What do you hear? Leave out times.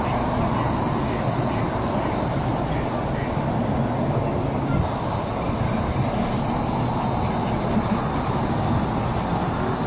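Steady high-pitched chorus of night insects over low outdoor background noise.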